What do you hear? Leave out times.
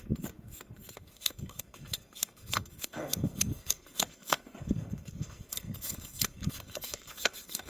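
A heavy knife splitting and shaving thin wooden sticks against a stump, heard as a fast, uneven run of small cracking and scraping cuts.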